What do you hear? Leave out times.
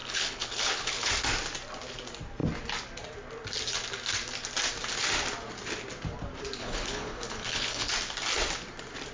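Foil wrappers of trading card packs being torn open and crinkled, in repeated crackling bursts with short quiet gaps between.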